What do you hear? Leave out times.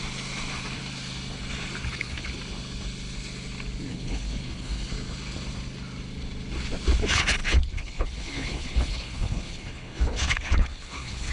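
Water rushing and spraying under a wakeskate board, with wind buffeting the camera microphone and the steady drone of the towboat's engine underneath.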